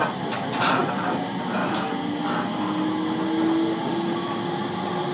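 Interior running noise of a 701 series electric train, with a motor whine that rises slowly in pitch as the train gathers speed and a few sharp clicks over a steady rumble.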